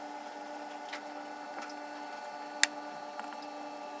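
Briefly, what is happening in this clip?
Apple Pencil (1st gen) tip tapping and writing on an iPad screen with a screen protector.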